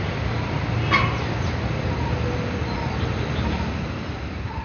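Outdoor ambience of insects, a steady high-pitched drone over low background noise, with one sharp click about a second in. The sound fades out at the very end.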